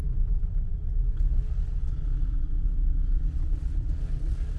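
Motor yacht's inboard engine running steadily in gear, heard inside the wheelhouse as a low rumble with an even throb. A faint higher hum joins it for a couple of seconds around the middle.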